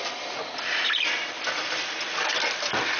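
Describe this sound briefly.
Budgerigars rustling and scratching about in the cage and nest box, with scattered light knocks and clicks.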